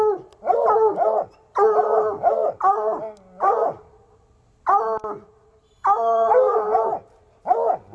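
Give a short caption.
Two coonhounds baying and barking at an animal hidden up inside a car, the hound's instinct to alert to quarry.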